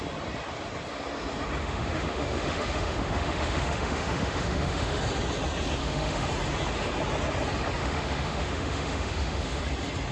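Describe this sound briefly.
Union Pacific autorack freight cars rolling past, a steady rumble and clatter of steel wheels on rail.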